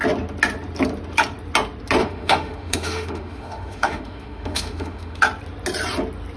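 A metal spoon knocks and scrapes against a metal pan while stirring chunky cooking vegetables. The clinks come quick and regular, about two or three a second, for the first three seconds, then more sparsely.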